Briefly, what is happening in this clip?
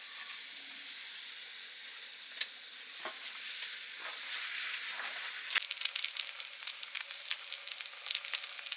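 Batter-fried food (jeon, a Korean savoury pancake) sizzling in hot oil in a frying pan.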